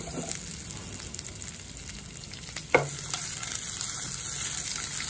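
Onion and green capsicum pieces sizzling in hot oil in a nonstick frying pan while the pan is shaken over a gas flame. A single sharp knock comes about two and a half seconds in, and the sizzle is a little louder after it.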